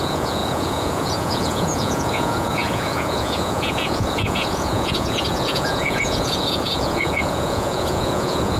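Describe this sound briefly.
Riverside outdoor ambience.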